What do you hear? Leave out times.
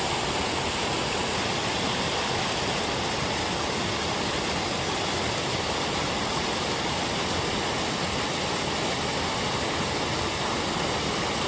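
Water pouring steadily over a low weir and churning white in the pool below, a constant rushing noise.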